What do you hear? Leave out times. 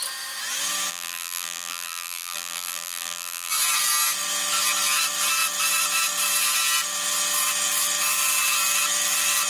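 Wood lathe motor spinning up to a steady whine while a hand-held turning tool cuts a spinning oak spoon blank, a continuous scraping cutting noise over the hum.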